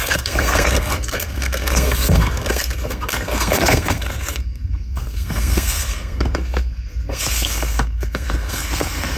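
Clear plastic storage drawers being pulled open and rummaged through, with crinkling of bagged and blister-packed parts and a couple of sharp plastic knocks in the first four seconds.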